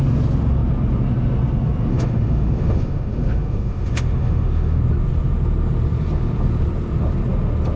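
Heavy goods truck's engine running at low speed, a steady low drone heard from inside the cab, with a few faint clicks.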